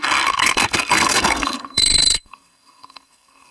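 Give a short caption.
Underwater camera housing scraping and crackling in irregular bursts as it is jostled in the water, with a few short high tones cutting in.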